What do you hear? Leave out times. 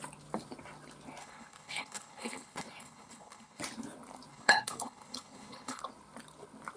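Close-up eating sounds: chewing bread and taking buckwheat chicken soup from a wooden spoon, with scattered small clicks and knocks of the spoon against the bowl.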